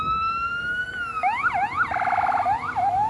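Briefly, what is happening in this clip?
Fire engine's siren on a pulling-out response.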